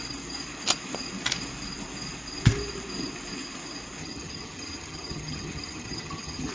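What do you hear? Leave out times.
Steady background noise with a thin, steady high-pitched tone running through it. It is broken by scattered sharp clicks and knocks.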